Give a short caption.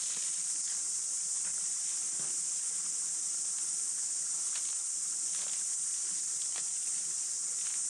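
A steady, high-pitched insect chorus, with scattered light clicks and rustles as camp gear is handled and packed.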